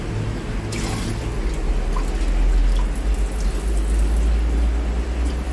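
Handheld bidet sprayer jetting a stream of water into a toilet bowl, splashing steadily.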